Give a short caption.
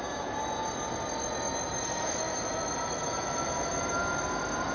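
A train running on the rails, with several high whining tones that drift slowly up and down in pitch over the rolling noise.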